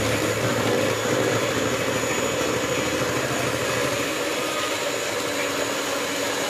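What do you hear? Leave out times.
Electric hand mixer running steadily, its beaters whirring through muffin batter in a stainless steel bowl.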